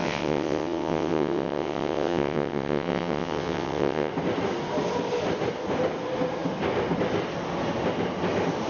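Toyo Rapid Railway 2000 series electric train pulling out and gathering speed past the platform. Its traction motor whine rises steadily in pitch over the first half, and the wheels click over rail joints as the cars go by.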